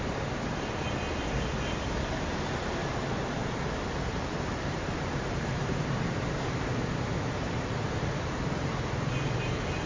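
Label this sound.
mall ambience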